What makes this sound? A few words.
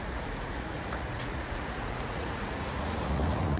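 truck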